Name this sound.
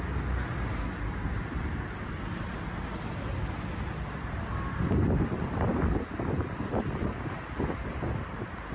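traffic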